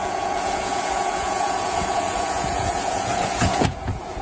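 Steady blowing hiss and hum of the iKier K1 Pro Max laser's built-in air-assist pump during a cut. The sound cuts off sharply a little before the end, leaving a lower hum that begins to fade.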